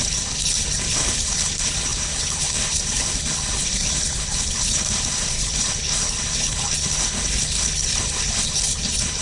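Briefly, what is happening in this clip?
Steady low electrical hum with a constant hiss, the background noise of a sewer inspection camera's recording unit, with no distinct events.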